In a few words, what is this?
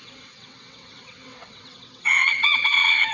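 rooster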